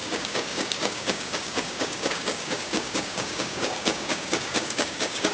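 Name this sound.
felting needle tool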